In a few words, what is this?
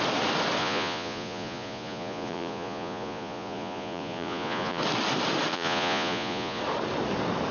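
ocean waves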